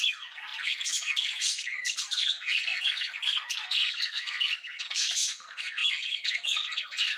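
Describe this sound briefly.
Budgerigars chirping and warbling in a continuous stream of quick chirps and chatter.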